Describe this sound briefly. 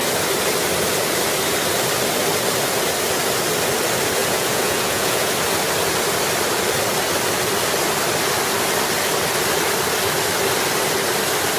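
Whitewater cascading down a rocky waterfall chute: a steady, loud rush of falling water that never lets up.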